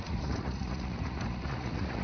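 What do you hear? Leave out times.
Wind buffeting the camera microphone on a fast bicycle descent, with the rumble of the tyres on rough tarmac and a few short clicks and rattles over bumps.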